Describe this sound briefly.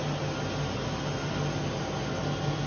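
Steady low hum and fan hiss of refrigerated vegetable display cases running, even throughout with no sudden sounds.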